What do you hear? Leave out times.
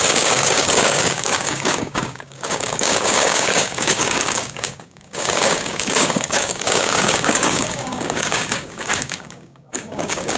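Plastic snack bags crinkling and rustling as they are handled and packed into a plastic basket, in irregular bursts with short pauses.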